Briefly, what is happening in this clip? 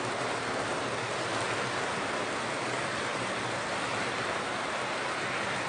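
HO-scale model container train rolling along the layout track: a steady rushing noise of metal wheels running on the rails.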